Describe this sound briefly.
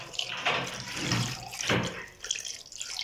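Water pouring and splashing into an aluminium cooking pot of raw meat and vegetables.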